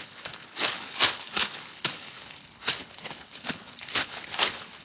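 A small hand tool scraping and chopping into forest soil and leaf litter, in quick irregular strokes of about two a second, as a small hole is dug.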